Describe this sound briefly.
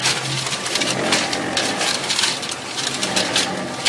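Small electric cement mixer running, with a steady motor hum under a continuous gritty rattle of concrete and gravel tumbling in the turning drum, as the drum is tilted and the mix pours out.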